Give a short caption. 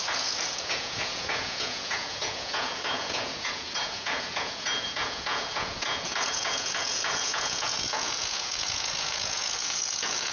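Steady hiss of heavy rain.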